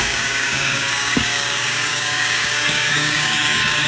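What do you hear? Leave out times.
Electric stick blender switching on and running steadily, its motor whirring as it churns a pot of goat milk, oil and preservative mixture to thicken it into lotion.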